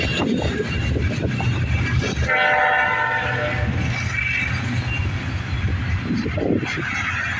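Freight cars rolling past with a steady rumble of wheels on rail. About two seconds in, a train horn sounds for about a second and a half.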